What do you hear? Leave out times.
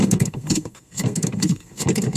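1978 Chevrolet C10 engine on a cold start, turning over and sputtering in bursts while the gas pedal is pumped.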